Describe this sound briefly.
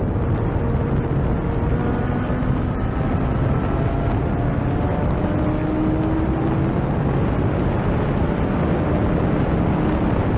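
Thunder Roadster race car's engine at racing speed, under heavy wind and road noise.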